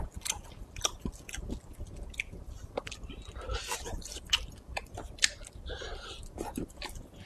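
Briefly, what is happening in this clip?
Close-miked chewing of dry, chewy spicy shredded duck meat: an irregular run of small clicks and smacks from the mouth, with a few brief noisier chews.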